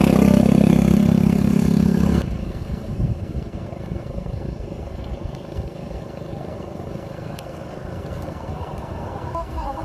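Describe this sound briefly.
A vehicle engine running in the open with wind on the microphone, in several short spliced clips that change abruptly.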